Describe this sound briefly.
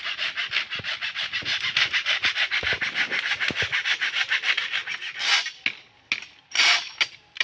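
An old wooden fence post being cut through near the ground.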